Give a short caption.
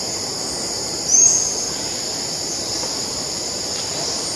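Steady high-pitched drone of insects.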